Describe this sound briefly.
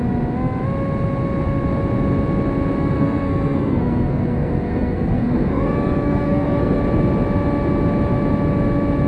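Electric motor and propeller of an F27 RC plane whining in flight, heard from its onboard camera over steady wind rush. The pitch steps up and down with the throttle.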